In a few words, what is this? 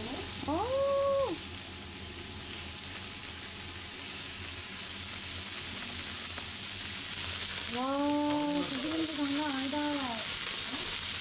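frying meat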